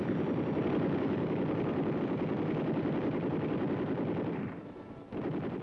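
Helicopter door gunner's machine gun firing a long continuous burst of rapid shots, breaking off briefly about four and a half seconds in and then firing again.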